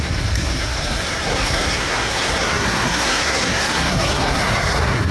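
Wind buffeting the phone's microphone over the steady wash of small waves on a sandy beach, the surf hiss swelling about two and a half seconds in.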